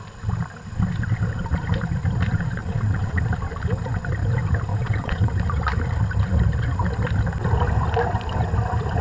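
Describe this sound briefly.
Scuba diver breathing through a regulator, heard underwater.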